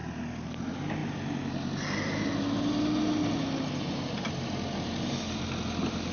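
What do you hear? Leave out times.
Diesel engine of a JCB backhoe loader running under load, its revs rising and falling as it drives with a full front bucket and lifts the bucket.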